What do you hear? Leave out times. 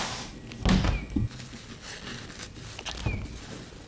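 Tissue paper and plastic wrapping rustling and crinkling as hands unwrap a potted plant.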